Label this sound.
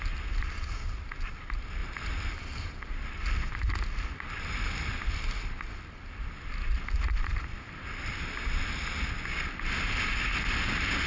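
skis on snow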